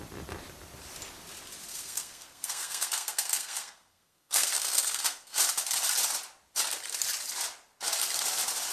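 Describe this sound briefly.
Aluminium foil crinkling and rustling in many short, irregular bursts as it is pressed and folded around a stainless steel ring cake mold.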